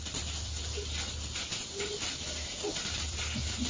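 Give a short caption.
Mustard seeds and wet curry leaves spluttering in hot coconut oil in a kadai: a steady stream of irregular sharp pops and crackles. The water on the curry leaves makes the oil spit out of the pan.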